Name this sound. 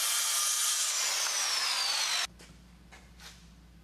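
circular saw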